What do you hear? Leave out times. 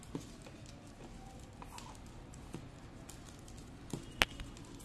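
Plastic craft wire being handled and knotted by hand: faint rustling and scattered light clicks.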